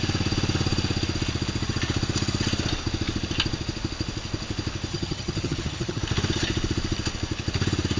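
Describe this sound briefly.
ATV engine running steadily under throttle.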